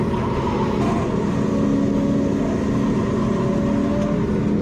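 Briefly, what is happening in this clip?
Volvo EC950F mass excavator's diesel engine and hydraulics working under load as it digs and lifts a full bucket of earth, the engine note holding and shifting as the hydraulics take the strain.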